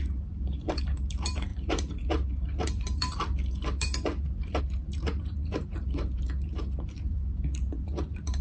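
Close-miked wet chewing and mouth smacking of soft noodles, okra and mushrooms, with metal chopsticks clicking against a glass bowl as they stir the soup; the sharpest clinks come about one and a half, three and four seconds in. A steady low hum runs underneath.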